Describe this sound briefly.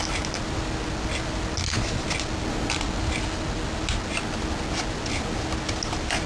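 Scissors snipping pieces of a plastic ping pong ball: scattered sharp clicks and snips at irregular intervals, over a faint steady hum.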